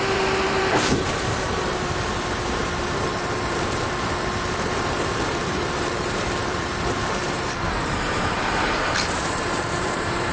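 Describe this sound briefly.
Model airplane's motor and propeller running steadily, heard from the onboard camera with wind rushing over the airframe. There is a steady hum with a high whine above it; the whine drops out and comes back a few times as the pitch shifts slightly.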